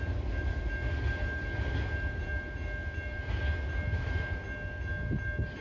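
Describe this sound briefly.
Freight train of autorack cars rolling past: a heavy rumble of steel wheels on rail, with a few sharp clanks and a steady high-pitched squeal running underneath.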